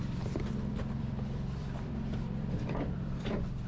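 An engine idling steadily, with a couple of knocks near the end.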